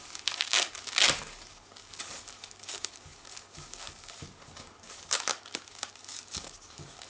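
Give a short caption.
Fabric sun hood rustling and crinkling as it is handled, with several short rasps of its Velcro edges being worked together.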